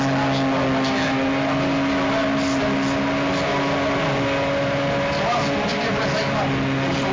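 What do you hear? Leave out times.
John Deere 8600i self-propelled forage harvester working under load, picking up and chopping a grass windrow and blowing it into a trailer. Its engine and chopping drum make a loud, steady drone with a constant deep hum. The tractor pulling the trailer alongside runs with it.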